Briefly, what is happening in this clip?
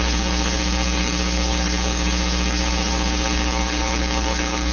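Steady electrical mains hum and buzz, many evenly spaced overtones over a constant hiss, loud enough to bury any sound from the ring or the crowd.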